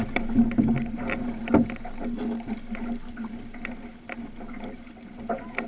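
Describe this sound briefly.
Outrigger canoe being paddled: irregular paddle splashes and water rushing along the hull, over a steady low hum.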